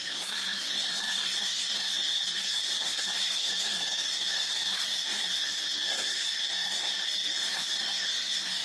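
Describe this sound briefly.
A steady, unbroken high-pitched chorus of insects, with a few faint ticks.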